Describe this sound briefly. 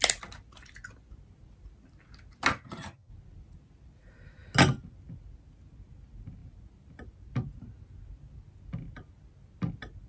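Close-miked eating sounds: lobster meat chewed, with scattered short smacks, crunches and clinks of dishes as it is handled and dipped in sauce.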